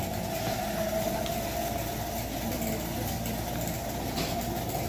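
Steady whirring hum of a bicycle's wheel and drivetrain spinning on a homemade wooden bike stand as it is pedaled.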